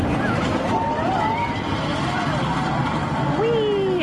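Seven Dwarfs Mine Train roller coaster cars rumbling past on their steel track, a steady heavy rumble, with riders' voices calling out over it.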